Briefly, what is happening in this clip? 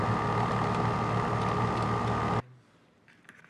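Outdoor air-conditioning unit running with a steady hum and a constant high whine.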